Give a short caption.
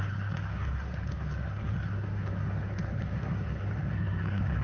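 Mahindra compact tractor's diesel engine running steadily as the tractor drives with a load on its front loader. The engine grows steadily louder as it comes closer.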